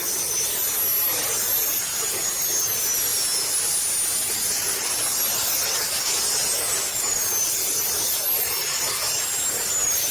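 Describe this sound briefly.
RC model jet's turbine engine running loud and close, its high whine sliding up and down in pitch again and again as the throttle is worked while the model taxis.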